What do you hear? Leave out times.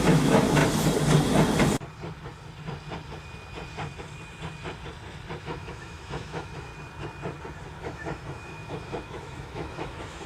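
Steam locomotive NM25 working a passenger train, its exhaust chuffing in a steady beat with steam hiss, growing steadily louder as it approaches.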